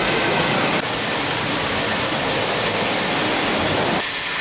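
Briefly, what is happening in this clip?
Steady mechanical hum and hiss of fish-processing machinery, a whole-fish grader and its conveyor running.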